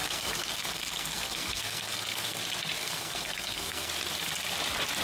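Breaded crappie fillets deep-frying in hot oil in a copper pan, a steady dense crackle and sizzle. The oil is a little bit too hot.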